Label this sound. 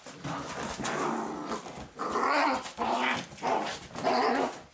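puppy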